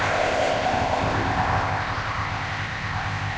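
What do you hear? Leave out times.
John Deere combine harvester running while cutting grain.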